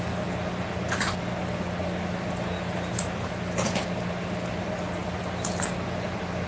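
A few faint, scattered clicks and soft rustles of jacket fabric as a kitten shifts about inside a zipped jacket, over a low steady room hum.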